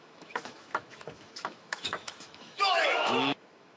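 Table tennis ball clicking off bats and table in a quick rally, about seven sharp clicks over a second and a half, followed near the end by a short loud voice.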